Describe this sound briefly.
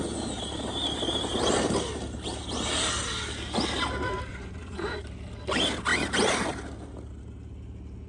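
Arrma Big Rock 6S brushless RC monster truck driven hard on loose dirt: a high motor whine that rises and falls with the throttle in repeated surges, over the noise of the tyres spinning and throwing up dirt.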